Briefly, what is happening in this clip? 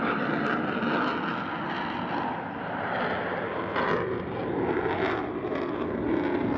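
Loud jet noise from the F-35A's single Pratt & Whitney F135 afterburning turbofan as the fighter pulls up and climbs overhead.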